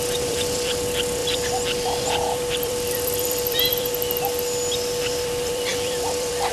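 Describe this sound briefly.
Bush ambience of animal calls.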